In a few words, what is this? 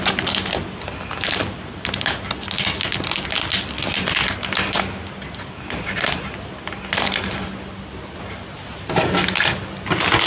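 plastic wrapper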